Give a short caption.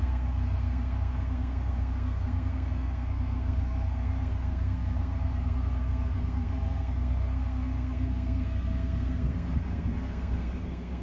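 A steady, low mechanical hum of a motor or engine running without change.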